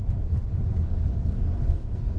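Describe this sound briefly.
Steady low rumble inside an Airbus A330-200 cockpit as the airliner rolls along the runway: jet engine noise and wheel and runway rumble, with a few faint steady tones above it and occasional small clicks.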